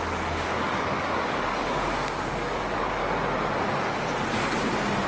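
Road traffic noise: a steady rush of vehicles with a low engine hum, growing slightly louder near the end.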